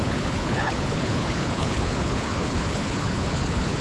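Steady rush of wind on the microphone mixed with the wash of heavy surf breaking on the reef.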